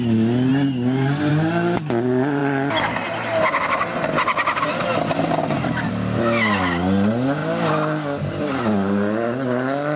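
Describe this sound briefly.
Ford Fiesta rally car engine at full stage pace, its pitch climbing and dropping again and again through gear changes and lifts for corners as the car approaches and passes.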